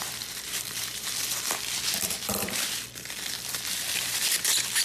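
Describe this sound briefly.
Plastic bubble wrap crinkling and crackling as it is cut with scissors and pulled open by hand, with many sharp snaps and tearing sounds.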